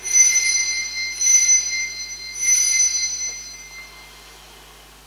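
Altar bells (Sanctus bells) rung three times, about a second apart, marking the elevation of the chalice at the consecration. Each ring is a cluster of high, bright bell tones, and the last one fades away about three and a half seconds in.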